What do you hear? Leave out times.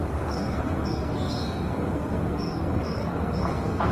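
Birds chirping repeatedly over a steady low rumble.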